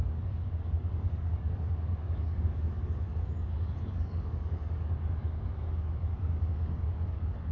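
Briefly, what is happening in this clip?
Steady low drone of a Canada Steamship Lines lake freighter's shipboard machinery running alongside the bank.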